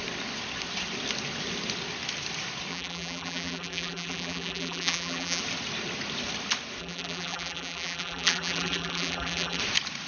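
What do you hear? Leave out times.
Water trickling and running through a beaver dam of sticks and mud as it is pulled apart, with a few sharp knocks of sticks.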